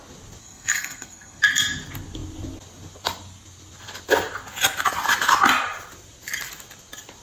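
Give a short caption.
Small plastic containers being handled, with scattered clicks and taps.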